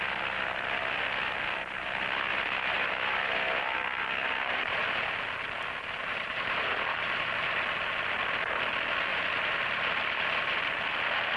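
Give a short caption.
Light single-engine airplane's engine and propeller drone, steady apart from two brief dips in level.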